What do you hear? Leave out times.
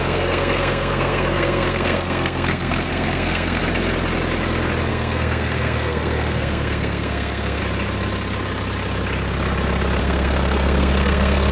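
Toyota Land Cruiser BJ40's four-cylinder diesel engine idling steadily.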